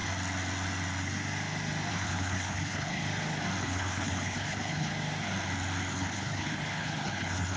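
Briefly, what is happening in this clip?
Mahindra tractor's diesel engine running hard and steadily while trying to pull a heavily loaded soil trolley.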